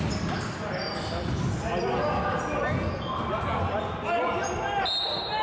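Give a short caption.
Basketball being dribbled and bounced on a hardwood gym court, with short knocks throughout, under players' shouts and calls in a large hall.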